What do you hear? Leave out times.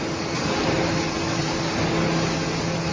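Automatic facial tissue sealing and packing machine running with its pack conveyor: a steady mechanical drone with a hum, and a few faint clicks.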